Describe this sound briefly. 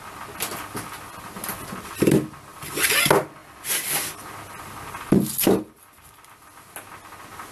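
Handling sounds of a small hatchet on a work table.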